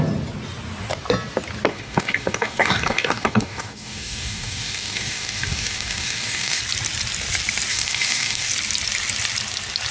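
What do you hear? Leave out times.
Food sizzling in a frying pan: a steady hiss dotted with small crackles.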